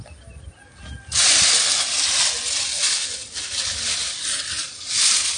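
Grass and fern leaves rustling loudly as they are pushed through and brushed, starting suddenly about a second in and coming in surges.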